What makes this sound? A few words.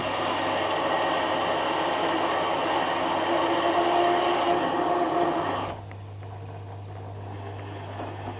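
washing machine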